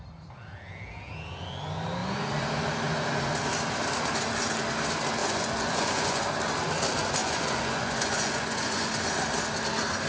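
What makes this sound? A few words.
leaf vacuum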